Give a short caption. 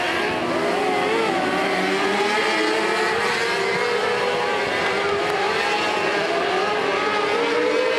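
Engines of a pack of wingless open-wheel dirt-track race cars running flat out around the oval. Several engines rev high at once, their pitches rising and falling as the cars go down the straights and through the turns.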